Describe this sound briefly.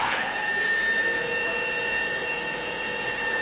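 A welding robot's torch-cleaning station at work.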